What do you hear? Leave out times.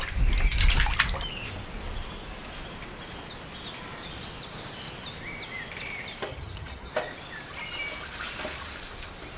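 Small birds chirping throughout.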